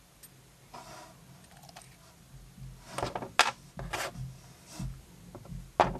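Small sharp clicks and taps from handling a CO2 laser's metal lens holder and its threaded retaining ring, freeing the focus lens; they start about halfway, over a faint steady low hum.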